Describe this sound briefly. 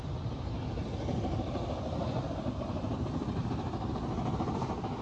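BR Standard three-cylinder Pacific 71000 Duke of Gloucester working hard at the head of a train. Its exhaust and running gear make a loud, steady, continuous noise.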